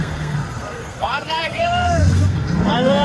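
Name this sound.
vehicle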